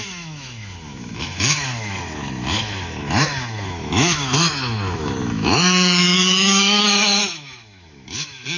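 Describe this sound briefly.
1/5-scale RC car's small two-stroke petrol engine revving up and falling back again and again as the car is driven, the owner saying it is still running very rich.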